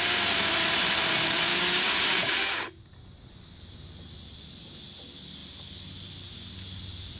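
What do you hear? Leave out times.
DeWalt FlexVolt 60V electric chainsaw, mounted in an Alaskan mill, cutting lengthwise through a small log.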